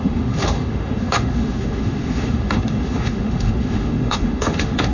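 A spoon stirring a pot of pork and beans with sausage, butter and sugar: a wet stirring sound with about seven sharp, irregular clicks of the spoon against the metal pot.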